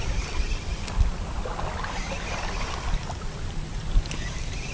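Low rumble of wind on the microphone, with faint scattered ticks as a small spinning reel is wound in.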